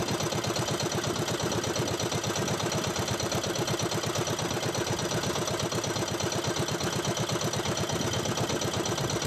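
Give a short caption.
Small engine of a motorized outrigger fishing boat running steadily at an even, low speed, with a fast regular chug of firing pulses.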